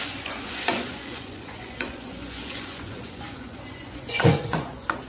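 Chopped onions, tomatoes and dried red chillies sizzling in oil in a kadai as a spatula stirs them, scraping through the pan. In the second half the spatula knocks sharply against the pan several times.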